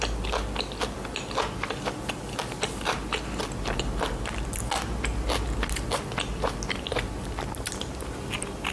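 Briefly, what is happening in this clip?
Close-miked chewing of a chicken-mayonnaise sandwich with lettuce on soft white bread.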